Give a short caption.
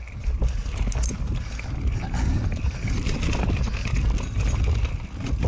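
Norco Range carbon enduro mountain bike descending rough, rooty singletrack and rocks at speed: a steady rumble of tyres on dirt with frequent rattling knocks from the bike as it runs over roots and stones.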